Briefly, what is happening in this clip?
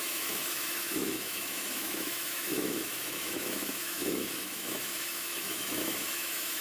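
Electric hand mixer running steadily, its twin beaters whipping a thick egg-and-sugar batter in a plastic bowl.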